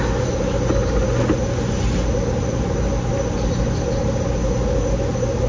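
Steady low room hum with a thin, faint high-pitched whine over it, and no voices.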